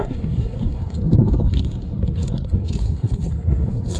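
Wind buffeting the microphone, a steady low rumble, with faint scattered clicks from hands handling a fish and lure.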